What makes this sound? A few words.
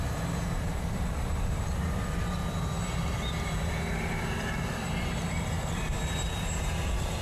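motor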